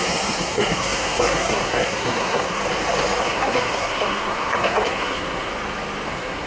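Train running along the track: a steady rush of running noise, with a cluster of sharp clicks about four and a half seconds in.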